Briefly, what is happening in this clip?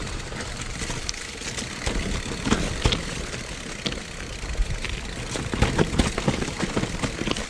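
Mountain bike rolling fast down a dirt trail covered in dry leaves: a continuous rough rush of tyres over leaves and soil, with frequent sharp knocks and rattles from the bike as it hits bumps, roots and stones.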